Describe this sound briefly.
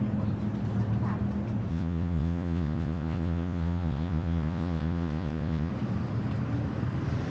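Busy street ambience: steady traffic rumble from the road alongside, with people talking in the background.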